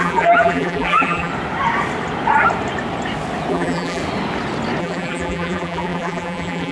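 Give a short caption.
Beagles baying on a hare's trail.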